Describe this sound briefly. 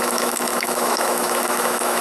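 Water trickling and splashing down the steps of a resin rock-face tabletop fountain, with many irregular small drips and plinks over a steady wash and a faint steady hum underneath.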